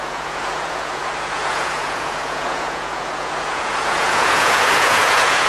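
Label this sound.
ocean waves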